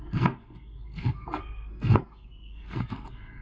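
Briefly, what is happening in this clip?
Kitchen knife chopping vegetables on a chopping board: about seven sharp knocks at an uneven pace.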